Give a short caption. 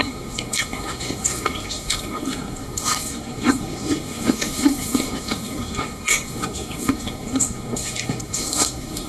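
Close-up eating of ripe mango pieces: soft chewing, biting and wet mouth clicks scattered throughout.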